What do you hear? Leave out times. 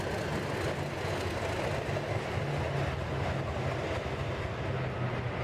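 Class 37 diesel locomotive's English Electric V12 engine running loud and steady as it pulls a test train away past the platform, with the train rolling by.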